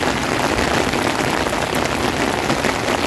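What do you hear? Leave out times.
Heavy rain pouring down steadily, drumming on wet pavement, an outdoor court and planted beds.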